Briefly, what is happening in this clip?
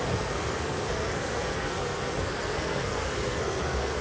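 Thunderstorm rain falling steadily, an even hiss with no thunderclap.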